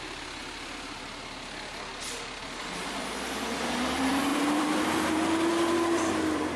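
Heavy diesel truck engine running close by, growing louder and rising in pitch about three seconds in as it revs up, then holding, over street traffic noise.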